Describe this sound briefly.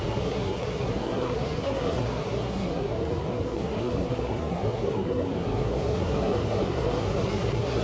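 Steady rushing of river water, a constant, even noise with no rhythm.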